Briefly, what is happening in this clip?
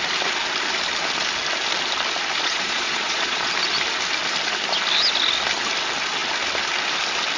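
A stream flowing and trickling steadily.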